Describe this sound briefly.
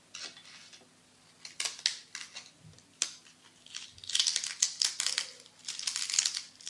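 Crisp fried Arabic bread being broken up by hand, crackling and crunching in irregular bursts as the pieces snap.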